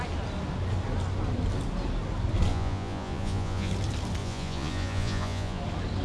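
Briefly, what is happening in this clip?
Doves and pigeons cooing and calling among people's voices, over a steady low outdoor hum.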